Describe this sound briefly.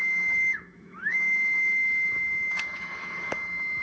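Motor driving an automated assembly machine's linear slide in two moves. Each move gives a whine that rises in pitch, holds steady and falls away as the slide stops.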